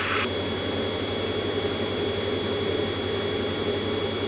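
Steady cabin drone of a Diamond single-engine light aircraft in flight, its piston engine and propeller running at a constant setting, with a steady high whine over the low hum.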